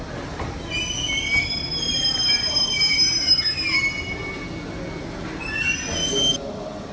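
SAT721 series electric train rolling slowly past with a low running rumble. Its wheels squeal in several high, shifting tones for about three seconds, then again briefly near the end.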